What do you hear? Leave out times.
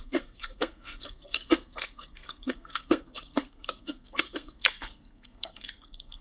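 Close-miked biting and chewing of a chocolate-glazed yeast donut topped with crunchy Oreo O's cereal.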